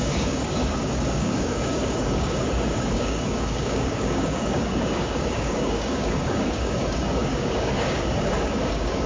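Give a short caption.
R32 subway train running at speed through a tunnel, heard from inside the car: a loud, steady rumble of wheels on the rails, with a steady thin whine over it.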